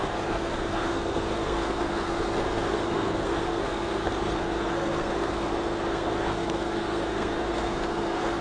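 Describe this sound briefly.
Ural Retro sidecar motorcycle's flat-twin engine running steadily at road speed, under wind and road noise.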